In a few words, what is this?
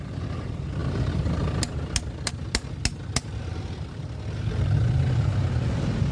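engine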